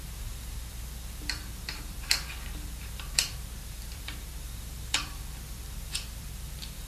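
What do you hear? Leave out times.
Sparse small clicks and taps of a brake pad and its bolt hardware being handled and fitted onto a bicycle's front rim caliper brake, about seven in all.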